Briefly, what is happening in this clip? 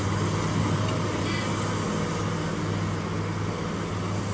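Heavy diesel engine of a large Caterpillar hydraulic excavator running steadily under working load, a deep even drone.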